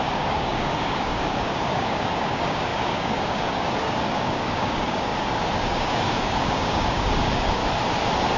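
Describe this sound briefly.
Steady rush of a tropical storm: wind-driven heavy rain over floodwater, an even noise with no gusts.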